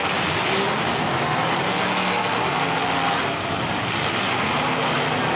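Several demolition derby cars' engines running and revving together, a loud, steady mix of engine noise.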